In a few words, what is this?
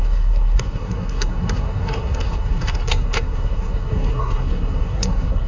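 breaker lugs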